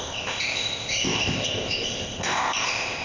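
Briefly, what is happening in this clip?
Badminton rally in a large hall.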